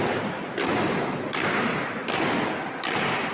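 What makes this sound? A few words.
marching footsteps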